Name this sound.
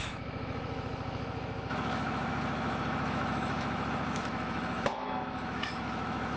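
sawmill engine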